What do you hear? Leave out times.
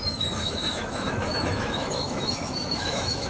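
Shantui DH17C2 crawler bulldozer working: its steel tracks squeal and clank continuously over a diesel engine's rumble.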